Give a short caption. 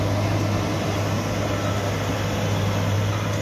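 Claas Jaguar self-propelled forage harvester chopping grass for silage alongside a John Deere tractor and silage trailer.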